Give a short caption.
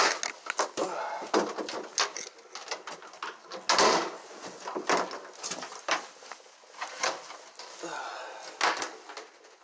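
Steady light rain hissing for the first part.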